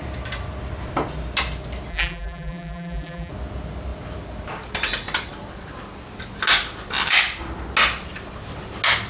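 Plastic clicks and snaps from an air conditioner remote control's casing being handled and its halves pressed together. The clicks are short and scattered, with the loudest ones coming between about six and a half and nine seconds in.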